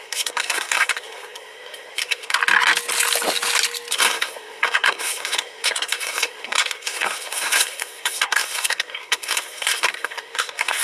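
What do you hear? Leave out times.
Irregular knocks, clicks and clatters of furniture parts being handled during flat-pack assembly.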